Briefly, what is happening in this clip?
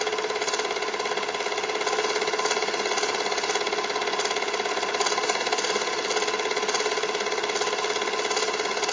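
A faint, steady machine-like hum made of several held tones, with light ticking scattered through it.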